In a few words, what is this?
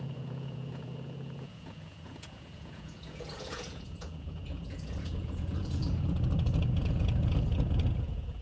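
engine, water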